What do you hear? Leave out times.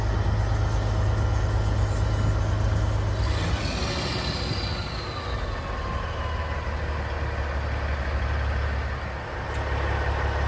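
Western Star crane truck's diesel engine idling steadily.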